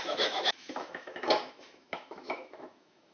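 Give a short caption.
Hand saw cutting through a small block of wood in two spells of fast back-and-forth strokes.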